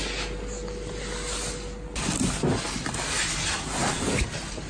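Soft handling noises: a few light knocks and rustles starting about two seconds in, as cloth tote bags are pulled out of a wicker basket. A faint steady hum sits underneath for the first couple of seconds.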